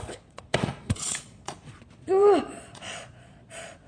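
Small plastic toy figurines knocking and clattering against each other and a wooden floor as they are handled, a few sharp clicks and scuffs. About halfway there is one short pitched vocal cry that rises and falls.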